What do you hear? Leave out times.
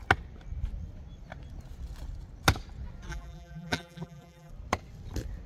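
A pickaxe striking hard, stony soil.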